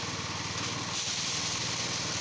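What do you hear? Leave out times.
A small engine runs steadily, driving a belt-driven rice thresher. Over it a rushing hiss from the threshing drum swells and fades as bundles of rice stalks are fed in.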